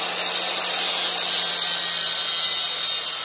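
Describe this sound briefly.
Angle grinder with a cut-off wheel cutting through steel tubing: a loud, steady grinding hiss over the motor's low, even tone.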